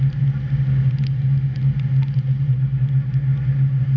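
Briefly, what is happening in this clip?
HÉV suburban electric train running, heard from the driver's cab: a steady low hum from the drive over wheel-on-rail rumble, with scattered sharp clicks.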